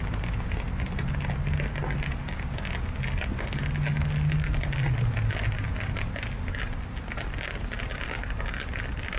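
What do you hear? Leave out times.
Rain pattering: many small, irregular drop ticks over a low steady hum.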